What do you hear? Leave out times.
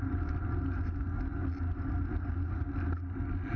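Steady wind rush and low rumble on a bicycle-mounted action camera's microphone as the bike rolls along at speed, with tyre and road noise under it.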